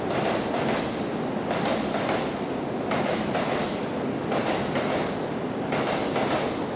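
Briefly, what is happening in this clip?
Korail electric commuter train running through a station at speed: steady rumble and rush of the passing cars, with wheels clacking over the rail joints again and again.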